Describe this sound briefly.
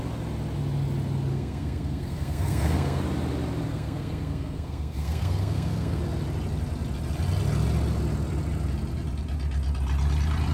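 1965 Ford F600 fire truck's engine running, its speed and loudness rising and falling as it is revved and eased off.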